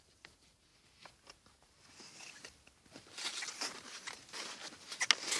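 Footsteps crunching in snow: a few faint crunches at first, then louder, denser crunching from about halfway through.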